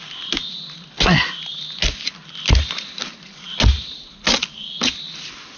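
A hoe chopping the tough, woody root end off a freshly dug spring bamboo shoot: about eight sharp, uneven chops, roughly one a second.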